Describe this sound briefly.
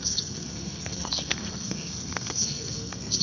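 Small birds chirping, with many short, high down-slurred chirps scattered irregularly over a faint, thin high-pitched insect-like trill and a low background hum.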